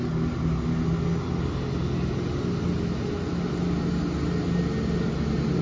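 Diesel engines of a pair of Chiltern Railways Class 168 multiple units running: a steady low drone with several engine tones.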